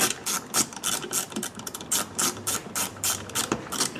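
Ratcheting socket driver clicking in a quick, even run of several clicks a second as a crankcase bolt is run down on a Farmertec 372 chainsaw case.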